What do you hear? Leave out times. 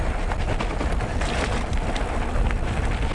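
Mountain bike moving over a rough gravel track: steady tyre noise with many small rattling clicks from the bike and stones, and wind buffeting the microphone as a low rumble.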